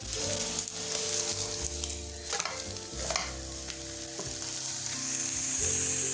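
Stuffed paratha frying in oil in a non-stick pan, sizzling steadily, with a few short scrapes of a nylon spatula as it is turned over.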